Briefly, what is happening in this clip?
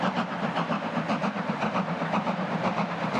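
A steady hiss of steam from a slow-moving BR 8F 2-8-0 steam locomotive.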